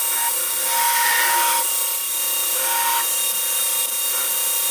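2x72 belt grinder with a small-wheel attachment grinding the profile of a steel knife blank, a steady rasping hiss. A higher tone in the grinding drops out about three seconds in, when the blank comes off the wheel.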